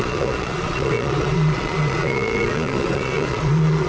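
QIDI i-Fast 3D printer running a print with its front door open: a steady low hum with short whining tones that shift in pitch and come and go as the print head moves.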